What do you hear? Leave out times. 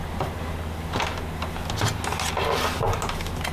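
Scattered clicks and knocks from a multimeter and its test leads being handled on a workbench.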